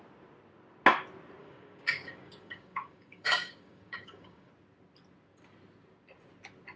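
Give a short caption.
Metal spoon clinking and scraping against a ceramic plate as food is scooped up.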